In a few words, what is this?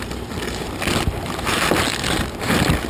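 noise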